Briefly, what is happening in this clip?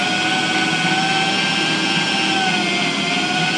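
Corded electric drill spinning a core drill that bores out an exhaust valve guide hole in a big block Chevy cylinder head, with a collar pressed hard against the valve seat.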